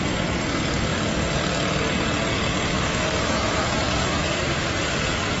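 Steady outdoor background noise, a low rumble under an even hiss, with no distinct events.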